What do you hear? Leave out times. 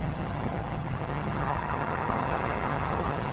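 Container freight train passing, a steady loud rumble and rush of its wagons' wheels on the rails.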